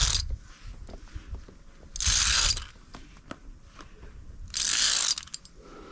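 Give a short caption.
Via ferrata lanyard carabiners sliding along the steel safety cable.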